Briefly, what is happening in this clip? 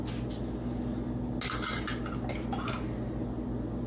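A spoon clinking and scraping while pizza sauce is scooped from a jar into a plastic measuring cup, in three short bursts.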